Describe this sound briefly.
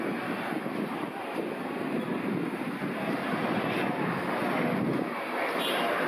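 Seaside outdoor ambience: a steady rush of wind on the microphone mixed with the drone of distant boat engines. It begins abruptly a moment in, after a brief silence.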